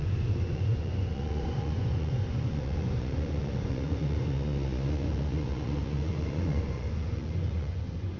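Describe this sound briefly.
Electric suburban train running past on the platform road.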